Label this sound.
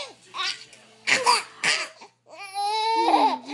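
baby laughter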